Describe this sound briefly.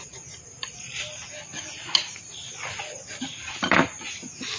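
Hand wood carving.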